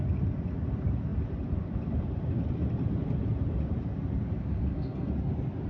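Coach bus driving at speed on a highway, heard from inside the passenger cabin: a steady low rumble of engine and road noise.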